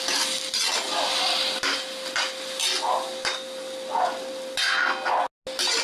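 Metal spatula stirring chicken pieces in oyster sauce in a wok, scraping in repeated strokes over the sizzle of the simmering sauce. The sound cuts out briefly near the start and again about five seconds in.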